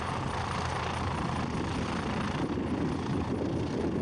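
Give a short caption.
Cessna 172's piston engine and propeller running at low taxi power, a steady drone as the plane rolls slowly toward the listener.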